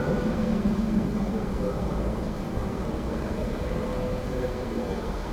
from/behind window, Mladinska, Maribor, Slovenia - late august wednesday evening
with an atmosphere of distant football game